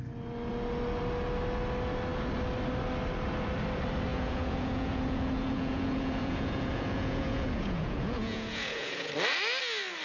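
A motorcycle engine pulls at a steady road speed with wind and road noise, its pitch easing off about seven and a half seconds in. Then a Honda CBX1000's air-cooled six-cylinder engine, breathing through six open megaphone pipes, is revved in quick blips, its pitch rising and falling sharply.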